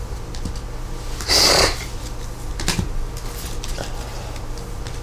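A single short sniff about one and a half seconds in, with a few faint knocks of album cases being handled.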